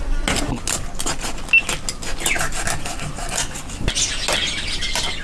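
Knife filleting a large fish, the blade scraping along the backbone and ribs with irregular sharp clicks as it meets bone, and a longer scrape about three and a half seconds in.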